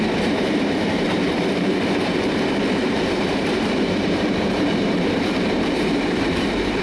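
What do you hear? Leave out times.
Freight train of bogie hopper wagons rolling past close by.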